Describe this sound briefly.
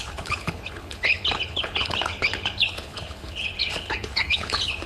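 A flock of young chickens cheeping continuously in short, high peeps, with rapid sharp ticks of beaks pecking feed from a plastic dish.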